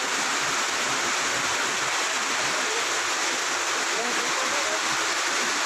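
Waterfall pouring into a pool: a steady rush of falling water that does not let up, with faint voices under it.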